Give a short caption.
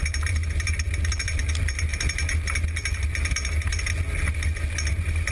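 Dryland dog-sled rig rolling fast over a dirt trail: a steady rumble of wind on the rig-mounted camera's microphone, with the rig rattling over the gravel.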